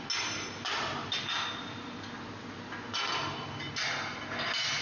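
Steel plate pieces clinking and knocking against a steel welding table as they are set in place, about seven sharp ringing metal hits in two clusters, one early and one late.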